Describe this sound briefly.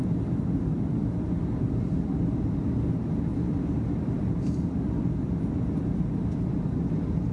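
Steady low rumble inside the cabin of a Boeing 737-700 on final approach: its CFM56-7B engines and airflow over the airframe, unchanging throughout.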